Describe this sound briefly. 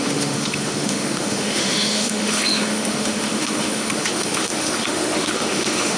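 Close-up eating noises as people chew and pick apart cooked soft-shelled turtle meat by hand: irregular wet clicks, smacks and small cracks. A thin steady high tone runs underneath.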